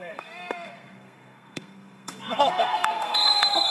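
A few sharp knocks of a football being kicked, then a loud, drawn-out shout from a player, with a shrill high whistle over the last second.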